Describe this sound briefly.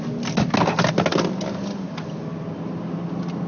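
Cabin of a Honda CR-V: faint regular ticking while the car sits still.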